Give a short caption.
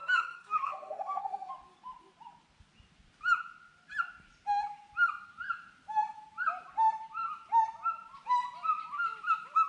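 Gibbons singing.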